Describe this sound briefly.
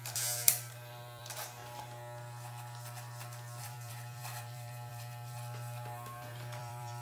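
Corded Wahl hair clippers running with a steady low electric buzz.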